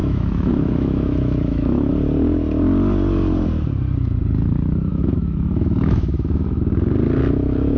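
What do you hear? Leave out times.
Dirt bike engine running under changing throttle, its pitch rising and falling as the rider works the throttle, with a few sharp knocks along the way.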